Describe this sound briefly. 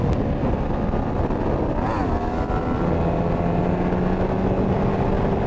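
Kawasaki Ninja H2 supercharged inline-four running at freeway speed under a heavy rush of wind.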